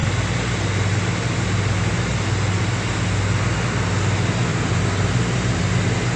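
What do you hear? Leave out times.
Steady street and floodwater noise, changing abruptly at each cut.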